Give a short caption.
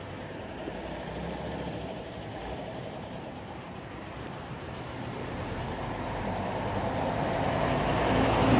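Road traffic going by on a street: motor vehicles pass one after another.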